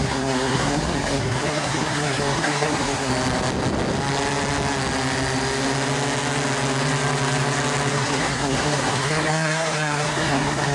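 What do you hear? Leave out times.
DJI S800 hexacopter's six brushless motors (Tiger MN4014 320KV) and 15-inch propellers humming in flight through gusty wind, over a steady rush of wind.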